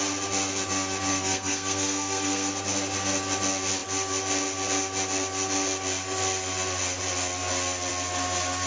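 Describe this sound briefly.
Dual-action (DA) orbital sander running steadily against a car fender, sanding away spray-can paint and primer to prep it for repainting. The sander's pitch wavers slightly as it is worked over the panel.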